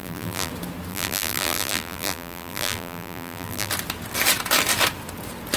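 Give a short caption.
QiYi WuShuang 5x5 speedcube being turned fast by hand in a timed solve.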